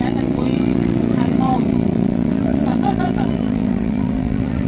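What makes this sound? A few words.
vehicle engine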